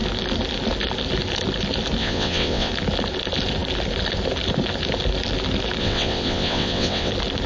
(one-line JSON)
{"title": "Lithuania, Utena, on the ice", "date": "2012-01-17 15:15:00", "description": "contact microphone placed upon a edge of first ice in the river", "latitude": "55.50", "longitude": "25.54", "altitude": "142", "timezone": "Europe/Vilnius"}